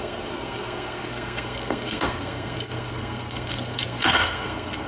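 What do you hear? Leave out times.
Kitchen knife cutting broccoli florets from the head on a wooden cutting board.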